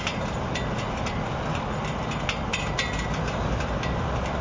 Apartment Rooftop, Raindrops making ping sound
저녁 아파트 옥상, 빗방울이 난간에 떨어지는 소리
서울, 대한민국, 11 August 2019